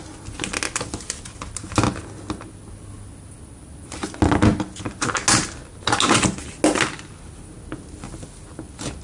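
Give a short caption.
Hands squeezing and stretching fluffy cloud slime.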